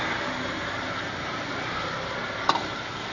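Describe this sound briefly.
Chicken masala sizzling and bubbling in a black wok over a gas flame, a steady hiss.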